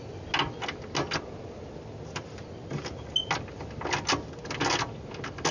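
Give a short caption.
Socket ratchet clicking in short uneven runs as the 10 mm bolts holding a car's window regulator are backed out, with light metallic clinks of tool and bolts between.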